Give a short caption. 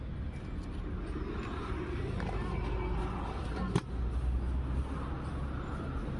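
Steady street traffic noise, a low rumble of road vehicles.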